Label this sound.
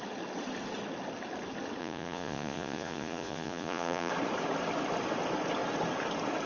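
stream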